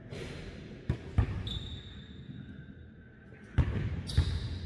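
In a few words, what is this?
basketball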